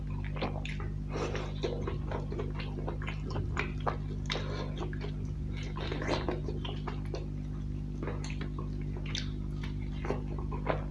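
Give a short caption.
Close-up chewing and mouth sounds of a man eating chicken curry and rice: irregular wet smacks and clicks, over a steady low hum.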